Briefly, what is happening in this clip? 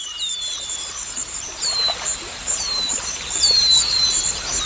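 Outdoor nature ambience: insects trilling in a steady, high, fast-pulsing chorus.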